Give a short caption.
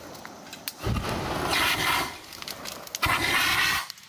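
Backpack flamethrower firing in bursts.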